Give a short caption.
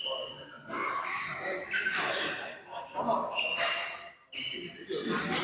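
Badminton doubles rally in a large indoor hall: repeated sharp racket hits on the shuttlecock and short shoe squeaks on the court floor, echoing, with players' voices between points.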